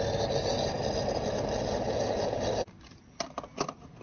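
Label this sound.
fuel nozzle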